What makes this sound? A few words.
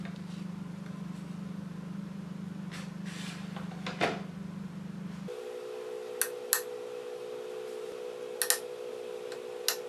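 stepper motor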